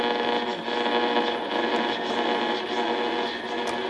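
Eddystone S750 dual-conversion communications receiver being tuned, its loudspeaker giving steady hum-like tones over static as the dial moves between signals.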